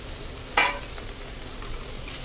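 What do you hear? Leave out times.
Chopped vegetables sizzling in oil in a kadai while a steel spoon stirs them, scraping and clinking against the pan.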